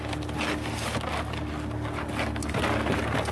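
A folding boat's plastic panels being collapsed and handled: rustling and scraping, with several sharp clicks and knocks from about three seconds in.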